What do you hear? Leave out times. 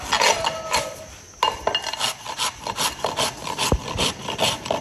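Hoof rasp filing a horse's hoof, a quick run of rough back-and-forth scraping strokes as the hoof is levelled.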